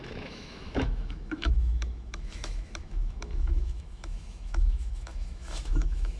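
Wind buffeting the microphone of a moving camera in uneven gusts, loudest near the end, with irregular clicks and light rattles throughout.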